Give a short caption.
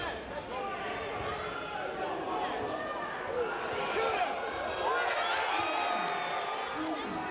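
Boxing crowd shouting and cheering at a knockdown, many voices at once.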